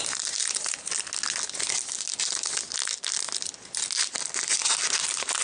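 A hockey card pack wrapper crinkling and tearing as it is opened, with the cards inside being handled and shuffled in the hands. The rustling and crackling is dense and uneven, easing off briefly about halfway through.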